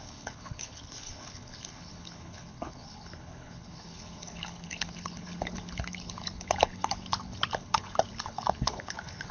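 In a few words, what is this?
rice pouring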